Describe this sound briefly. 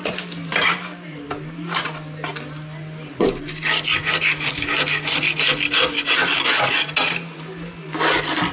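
Dead grass being scraped off the underside of a tractor mower deck.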